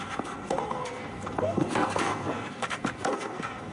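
Tennis ball struck by rackets in a rally on a clay court, sharp hits about every second and a bit, with fainter bounces and footfalls between.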